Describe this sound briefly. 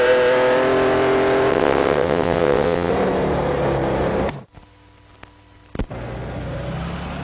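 Sports car engine running hard and revving up.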